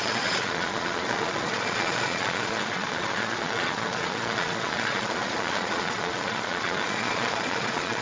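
South Bend metal lathe running while a boring bar cuts the bore of an aluminium part: a steady, dense whir of the machine mixed with the hiss of the cut.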